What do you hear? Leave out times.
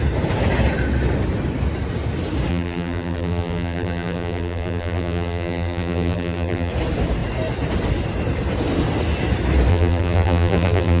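Cars of a BNSF intermodal freight train, double-stack container and trailer cars, rolling past: a steady rumble and rattle of wheels on rail with occasional faint squeals.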